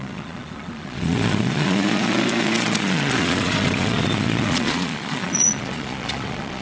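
Jeep Grand Cherokee's engine under load, crawling over rough off-road ground: a steady run that is revved up about a second in, its pitch rising and then falling back over about three seconds before it settles to a steady, lower note.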